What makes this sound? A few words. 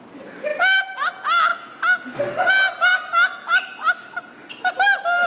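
laughter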